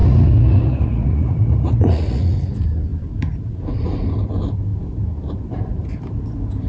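Flexcut palm gouge pushed through linoleum in short cutting strokes: soft scraping rasps with a few small clicks as the blade bites and lifts out of the lino.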